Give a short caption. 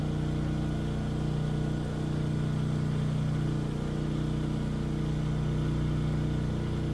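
Westinghouse 14,500-watt portable generator engine running steadily at constant speed.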